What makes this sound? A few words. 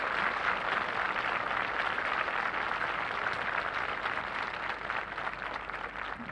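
crowd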